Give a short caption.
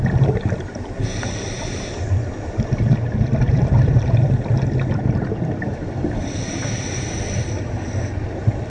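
Scuba diver breathing through a regulator underwater.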